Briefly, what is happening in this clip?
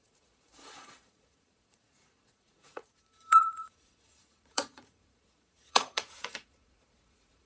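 Scattered light knocks, clicks and rubs of parts being handled and set down on an MDF board, with aluminium angle strips and plastic sheets being laid out and positioned.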